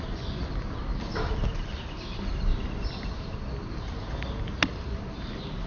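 Outdoor walking ambience: a steady low rumble with faint bird chirps and scattered footstep clicks, and one sharper click about five seconds in.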